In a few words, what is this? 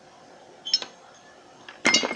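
clinking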